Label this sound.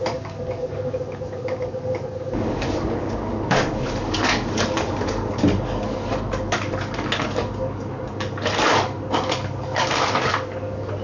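immersion blender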